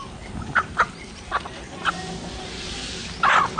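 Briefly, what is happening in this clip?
Chickens clucking in short, irregular calls.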